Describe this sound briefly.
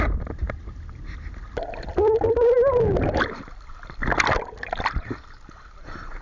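Water sloshing and gurgling close around the microphone.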